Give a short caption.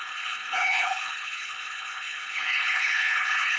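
Sound decoder in a Rapido 15XX pannier tank model, played through the model's small built-in speaker.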